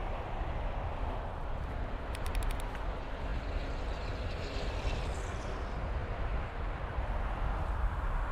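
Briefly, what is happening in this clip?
Wind buffeting an action camera's microphone while riding an electric mountain bike, a steady low rush with no pauses.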